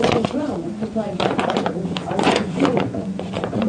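Paper instruction leaflet and toy packaging rustling and crinkling as it is handled right at the microphone, a run of small irregular crackles.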